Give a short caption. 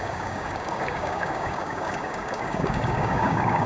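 Scuba diver breathing through a regulator underwater: a short hissing inhale with a buzzy whistle.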